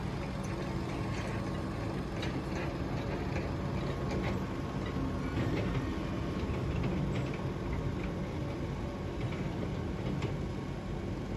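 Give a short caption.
Diesel engine of a single-drum road roller running steadily.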